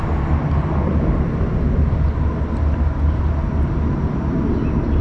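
Steady low rumble with an even hiss over it, outdoor background noise on a body-worn camera mic, with one sharp click right at the start.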